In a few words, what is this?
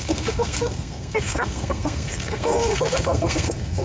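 chicken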